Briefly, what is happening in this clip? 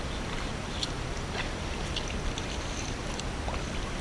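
Kayak paddling.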